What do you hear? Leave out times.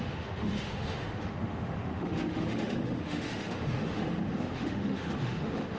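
Two EL-class diesel-electric locomotives running as they pass close by, hauling a rail train, with wheels clacking over the rail.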